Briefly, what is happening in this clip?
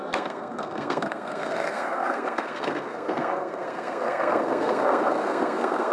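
Skateboard rolling on rough asphalt: a steady wheel roar broken by sharp clacks of the board popping and landing, with scraping as it slides and grinds on box edges through a frontside lipslide, a backside five-o, a frontside 180 and a fakie switch five-o revert.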